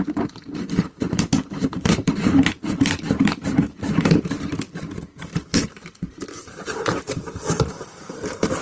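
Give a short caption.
Scissors cutting through packing tape on a cardboard box, a run of snips and scrapes with sharp clicks.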